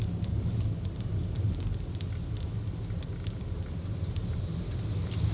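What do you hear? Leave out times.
Low, steady rumble of a car's engine and tyres heard from inside the cabin while driving slowly on a paved road, with faint scattered ticks.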